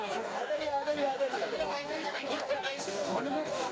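Several people talking at once: the overlapping chatter of a small crowd, with no single voice clear.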